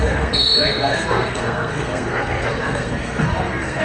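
Referee's whistle blown once, a short steady blast about half a second in, restarting the wrestling bout, over the chatter of spectators in a gym. A low thump is heard at the start.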